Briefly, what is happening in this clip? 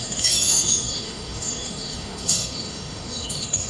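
Light metallic chimes tinkling irregularly over faint, steady high ringing tones.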